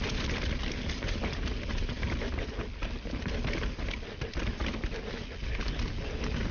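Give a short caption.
Enduro mountain bike descending a rough, slick, muddy downhill trail: tyres sliding and rolling over mud, roots and rocks, with the bike rattling and clattering over the bumps and wind rumbling on the camera microphone.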